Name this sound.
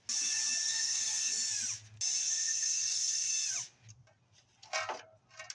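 cordless drill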